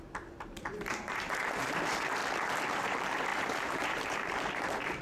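Audience applauding: a few scattered claps, then full applause for about four seconds that stops shortly before the end.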